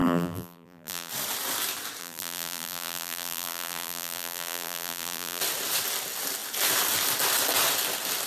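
Packaging crinkling and rustling steadily as it is handled, after a brief voice sound falling in pitch at the start.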